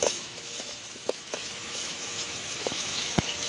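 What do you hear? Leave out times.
Mushroom masala sizzling and frying in a steel pan, with a metal spoon clicking and scraping against the pan as it is stirred.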